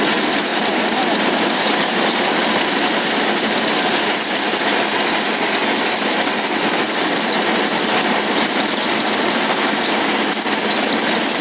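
Peanut (groundnut) sheller running under load, peanuts pouring through its shelling chamber: a loud, steady, dense rushing rattle of pods being cracked and shells blown off.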